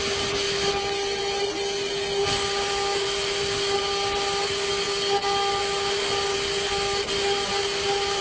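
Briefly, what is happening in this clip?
CNC engraving machine's spindle running with a steady whine while its cutter mills a circular groove in a workpiece, with a hiss of cutting throughout.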